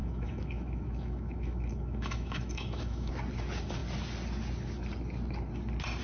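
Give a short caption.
A person chewing and eating, with scattered short clicks and scrapes of a metal spoon against a plate, over a steady low hum.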